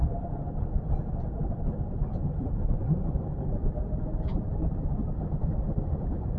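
Kintetsu electric train running, heard from inside the front car: a steady low rumble with a faint steady whine and a few faint clicks.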